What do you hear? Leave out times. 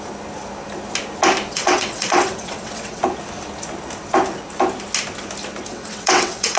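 Rear suspension of a 2004 Honda CRF250R clicking each time the bike is pushed down and compresses: a run of sharp clicks.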